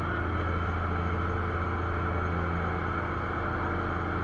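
Fishing boat's engine running steadily at an even, low pitch.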